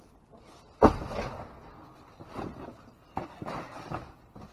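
Rummaging in a dumpster: a sharp bang about half a second in, then several lighter knocks and rustles as things are shifted about.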